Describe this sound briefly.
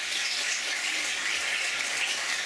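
Audience applauding steadily.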